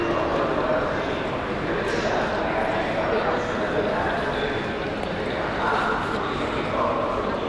"Two years after the first soundwalk in the time of COVID19": Soundwalk
Chapter CLXXXVIII of Ascolto il tuo cuore, città. I listen to your heart, city
Thursday, March 10th, 2022, exactly two years after Chapter I, first soundwalk, during the night of closure by the law of all the public places due to the epidemic of COVID19.
This path is part of a train round trip to Cuneo: I have recorded the walk from my home to Porta Nuova rail station and the start of the train; return is from inside Porta Nuova station back home.
Round trip is the two audio files are joined in a single file separated by a silence of 7 seconds.
first path: beginning at 6:58 a.m. end at 7:19 a.m., duration 20’33”
second path: beginning at 6:41 p.m. end al 6:54 p.m., duration 13’24”
Total duration of recording 34’04”
As binaural recording is suggested headphones listening.
Both paths are associated with synchronized GPS track recorded in the (kmz, kml, gpx) files downloadable here:
first path:
second path:
Piemonte, Italia, 10 March 2022, ~07:00